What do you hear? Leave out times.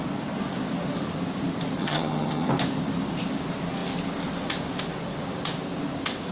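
Dishes and utensils clinking.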